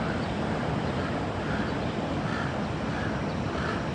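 Steady outdoor hiss of wind and distant traffic, with faint short high notes repeating about every second.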